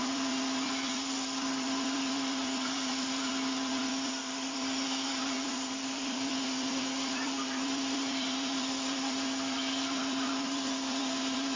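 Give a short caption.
CNC milling machine spindle running at a steady high whine while a pointed chamfering cutter machines a metal narrow-wide bicycle chainring, with a hiss underneath and short high-pitched cutting chirps now and then.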